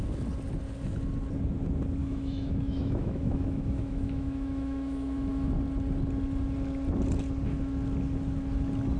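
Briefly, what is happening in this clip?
A boat engine idling with a steady, unchanging hum, over the low rumble of wind on the microphone.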